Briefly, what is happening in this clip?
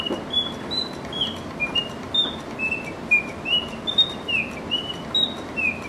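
German singing bird automaton's bellows-driven whistle piping mechanical birdsong: phrases of quick chirped whistle notes that rise and fall, with short pauses between phrases.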